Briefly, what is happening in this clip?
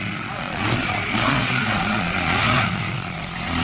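Quad bike (ATV) engine running and revving as it is ridden hard around a dirt track, its sound swelling and fading as it passes close and moves away.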